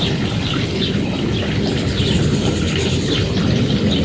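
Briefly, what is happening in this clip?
Dogs lapping water from a pond, a run of faint wet ticks, with faint birdsong behind.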